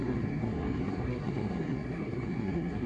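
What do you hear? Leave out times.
Cabin noise of a Tupolev Tu-154B's three rear-mounted Kuznetsov NK-8-2U turbofans at takeoff power, through liftoff and the initial climb: a steady, deep rumble with a thin steady whine above it.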